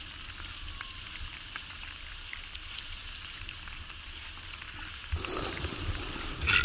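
Tyres hissing steadily through wet snow and slush while riding, with wind rumble on the microphone. About five and a half seconds in, it switches abruptly to a louder, rougher rush of noise.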